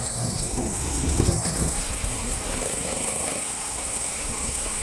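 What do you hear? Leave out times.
Small portable petrol generator running steadily to power the welding, with wind rumbling on the microphone.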